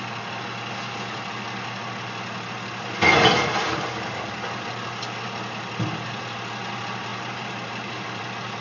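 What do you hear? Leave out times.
Recycling truck's engine idling steadily while a collector empties blue recycling bins into its side-loading hopper by hand. Several loud clatters and bangs of bins and recyclables come over the idle.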